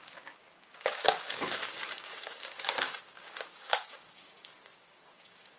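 Thin plastic produce bag crinkling as bunches of fresh dill and green onion are pulled out of it: a run of crackly rustles for about three seconds, then only faint handling noises.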